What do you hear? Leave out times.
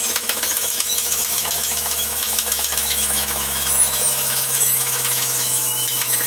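Ratchet wrench clicking in irregular runs, with light metallic clinks, as a bolt on a bench vise's swivel base is turned.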